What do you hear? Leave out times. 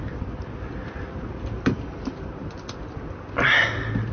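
Scattered clicks and knocks of a hand wrench on a bolt and a car's plastic underbody panel, with a few short scraping rustles in between.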